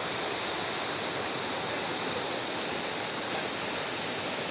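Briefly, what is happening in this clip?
Rapids of a river in monsoon spate, the muddy white water rushing over boulders: a steady, loud rush of water that cuts in suddenly.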